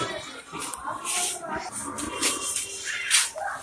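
Indistinct background voices of several people talking at once.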